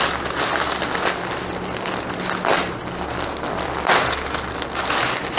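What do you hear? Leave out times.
Subway sandwich paper wrapper crinkling and rustling as it is unfolded and pulled open by hand, in a run of irregular crackles.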